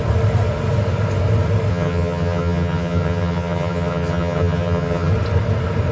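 A steady appliance hum with hot oil sizzling in a frying pan, as fried onions are lifted out with a wire strainer; the sound cuts out briefly near the end.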